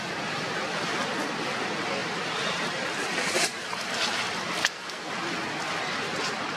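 Steady rushing outdoor background noise, with two sharp crackles of dry leaves about three and a half and four and a half seconds in as a long-tailed macaque walks over them.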